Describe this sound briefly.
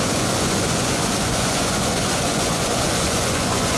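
Swollen, muddy floodwater of a forest stream rushing over rocks in whitewater rapids: a loud, steady rushing of water.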